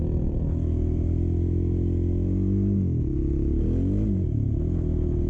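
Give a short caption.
Quad bike engine running under way on a dirt track.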